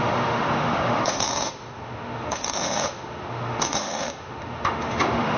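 Wire-feed (MIG) welder tack-welding steel square tubing: three short bursts of crackling, spattering arc, each about half a second long, with a few faint clicks after.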